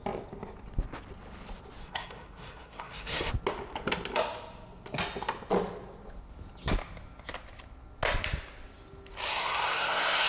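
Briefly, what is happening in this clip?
Plastic clicks and knocks as a 12V Ni-MH battery pack is handled and fitted to a Makita cordless impact driver.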